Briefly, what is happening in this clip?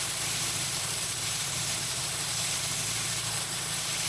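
A petrol pressure washer engine running steadily under load.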